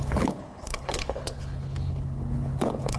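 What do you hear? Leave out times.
Gloved hands working wiring and plastic trim clips in a car's engine bay: scattered light clicks and rattles.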